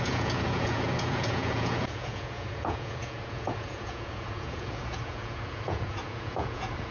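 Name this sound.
kitchen noise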